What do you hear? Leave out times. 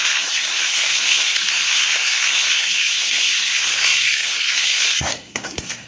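Whole spices (dried red chillies, bay leaves, fennel and panch phoron) sizzling in hot oil in a kadai as a metal spatula stirs them: the tempering frying.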